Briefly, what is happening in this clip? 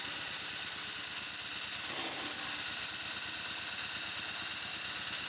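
Electric chaff cutter running.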